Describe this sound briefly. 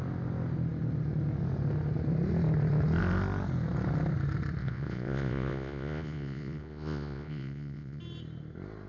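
Kawasaki KLX250 and KLX300 single-cylinder four-stroke trail bikes ridden hard, the engines revving up and down.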